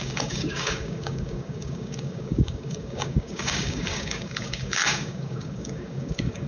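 Plastic packaging film on a parcel crinkling and crackling as it is handled and cut open with scissors, in scattered short clicks, with one loudest crackle about four and a half seconds in.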